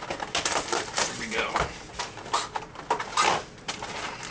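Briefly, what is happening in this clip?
A sealed cardboard box of Prizm soccer trading-card packs being unwrapped and opened: plastic wrap and cardboard crinkling and crackling in irregular sharp clicks.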